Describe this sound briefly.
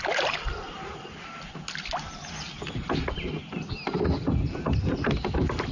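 Scattered knocks, clicks and rustles of a fishing rod and reel being handled in a plastic kayak.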